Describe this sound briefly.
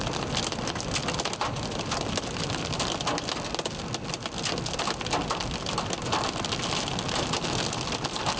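Heavy rain pelting a moving vehicle's roof and windshield in a dense, steady patter.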